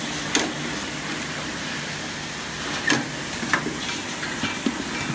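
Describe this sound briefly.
Linear cap lining machine running: a steady hiss and low hum.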